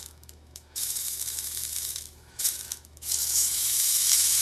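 Foie gras sizzling as it sears in a dry, very hot pan, with no oil added and the liver's own fat rendering out. The sizzle drops out briefly twice, then grows louder about three seconds in.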